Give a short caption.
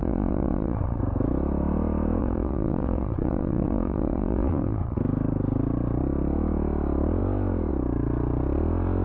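Honda CRF450RL's single-cylinder four-stroke engine through a Yoshimura RS4 full exhaust, on the move and revving up and down again and again as the throttle is worked.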